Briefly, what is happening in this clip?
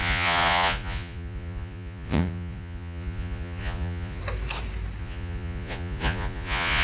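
Kid Nitro set's battery-powered red plastic toy drill whirring as it drives the wheel screws into a toy car, in two runs.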